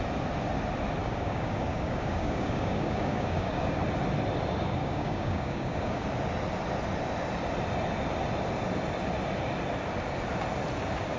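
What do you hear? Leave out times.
Airbus A320-232 jet engines (IAE V2500 turbofans) at takeoff thrust as the airliner lifts off and climbs away: a steady, deep rushing noise that grows slowly fainter as the jet gains distance.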